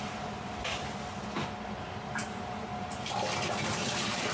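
A few light knocks of a pot being handled, then about three seconds in, a steady rush of water begins as the cooking water is poured off boiled spiralized zucchini to drain it.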